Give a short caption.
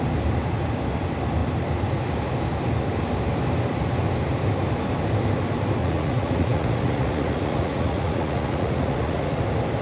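A departing train's passenger coaches roll past on the rails in a steady rumble.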